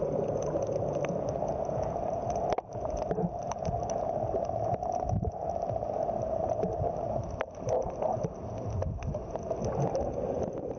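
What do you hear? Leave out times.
Muffled underwater noise picked up by a camera just below the sea surface: continuous water gurgling and sloshing, with scattered small clicks.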